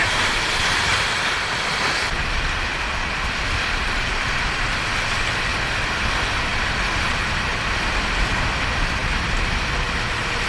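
Steady rushing of fast, flood-swollen whitewater around a kayak. The highest hiss drops away abruptly about two seconds in.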